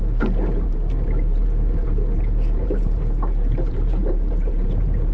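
A loud, steady low rumble on the boat-mounted camera's microphone, with the anglers' voices faint beneath it.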